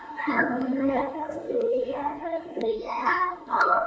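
Voices with rising and falling pitch, with a faint sharp click about once a second.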